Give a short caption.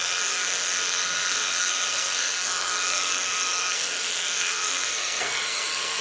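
Wahl G-Whiz battery-operated hair trimmer buzzing steadily as it is run along the forehead hairline, edging in a lineup.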